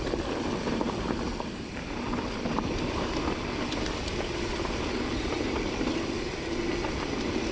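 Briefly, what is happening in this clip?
Mountain bike riding a dirt trail: a steady rush of wind and tyre rumble on the rider's action-camera microphone, with small clicks and knocks from the bike.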